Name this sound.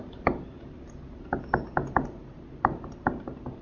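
stylus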